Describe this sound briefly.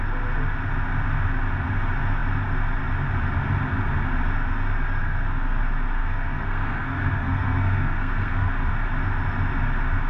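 Steady, loud rush of engine and airflow noise inside an F-16 Fighting Falcon cockpit in flight, with a low hum beneath it.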